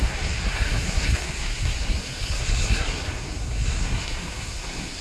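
Wind buffeting the microphone of a mountain bike speeding down a dirt singletrack, a steady heavy rumble, with tyre noise on the packed dirt and a few faint clicks and rattles.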